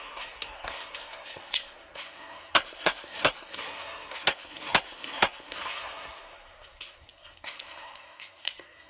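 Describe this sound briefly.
Pistol shots fired in quick pairs and rapid strings during a practical-shooting course of fire.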